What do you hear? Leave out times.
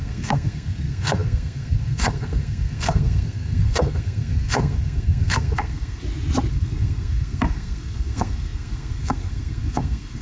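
A knife chopping on a cutting board.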